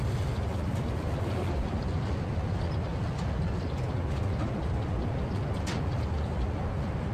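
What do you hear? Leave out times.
Steady low outdoor rumble with no clear pitch.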